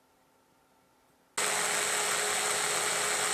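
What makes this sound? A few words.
hand blender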